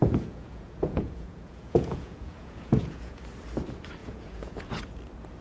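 A woman's slow, even footsteps on a stage floor, about one step a second, growing fainter over the last couple of seconds, over a low steady hum.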